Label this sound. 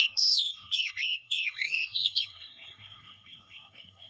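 magpie-robin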